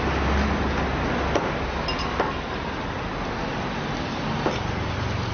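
Steady traffic and street noise, with a few sharp clinks of kitchen utensils and dishes now and then.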